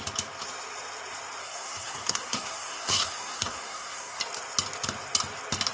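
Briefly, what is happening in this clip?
Popcorn kernels popping in a covered pan.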